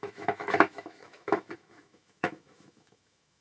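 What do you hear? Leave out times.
Paper and craft pieces being handled on a work surface.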